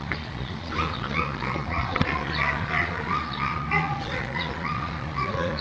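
Heideterrier puppy yapping in play, a run of short high-pitched yips and barks several a second, starting about a second in.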